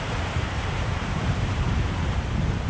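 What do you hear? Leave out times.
Outdoor wind buffeting the microphone in a steady, gusting low rumble, with the faint wash of the ocean behind it.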